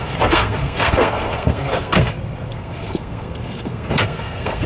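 Vegetable peeler scraping along a cucumber's skin in a few short strokes, the loudest a little past two seconds in.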